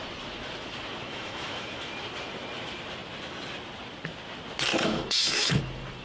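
Solenoid-valved Bimba single-acting air cylinder on a threading fixture cycling on about 30 PSI of shop air: two short, loud blasts of compressed air about half a second apart near the end as the cylinder fires and exhausts. Before them, a faint steady hiss.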